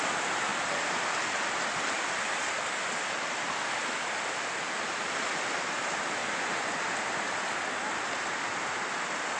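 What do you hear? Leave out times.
Small surf waves breaking and washing steadily onto a sandy beach, a continuous rushing wash.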